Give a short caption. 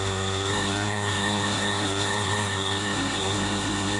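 Small engine of a CY80 walk-behind power tiller running steadily at working speed as its rotary tines till soil.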